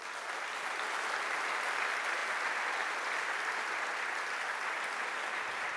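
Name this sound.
applause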